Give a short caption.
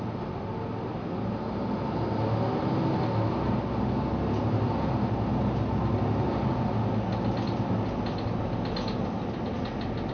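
Mercedes-Benz Citaro C2 city bus driving.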